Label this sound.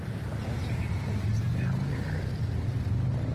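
motorcycle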